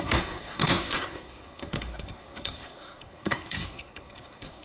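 Plastic side trim cover on a Toyota RAV4 dash being pried loose with a plastic panel tool: a run of sharp plastic clicks and snaps as its retaining clips let go, the two loudest about half a second apart in the first second, then several lighter clicks.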